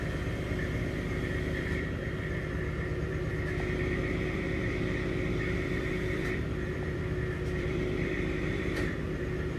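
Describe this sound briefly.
A crane truck's diesel engine runs steadily, driving its hydraulic knuckle-boom crane as it lifts a concrete septic tank.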